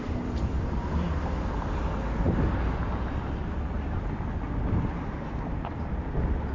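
Downtown street noise: a steady low rumble of traffic, with a few light knocks scattered through it.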